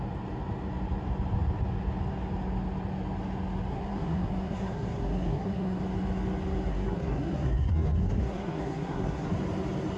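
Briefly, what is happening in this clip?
SNCF TGV high-speed trainset rolling slowly past, its traction equipment giving a steady hum over the rumble of the wheels, with knocks as the wheels cross rail joints.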